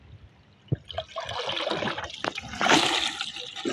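Water splashing and pouring off a china duar trap net as it is lifted out of the water, starting about a second in and loudest near three seconds.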